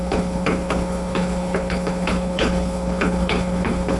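Chalk tapping and scratching on a blackboard as equations are written: a string of short, irregular taps, about three a second, over a steady electrical hum.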